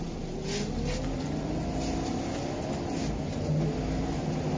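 Scania CL94UB city bus heard from inside the passenger cabin: the engine and drivetrain run with a rumble and a whine that rises in pitch and steps down several times as the bus accelerates through its gears. There is a short hiss about half a second in and a low thump about three and a half seconds in.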